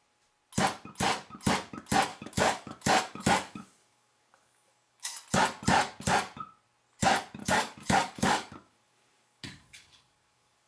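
A dog barking in three runs of quick, loud barks, about three a second, then two fainter barks near the end.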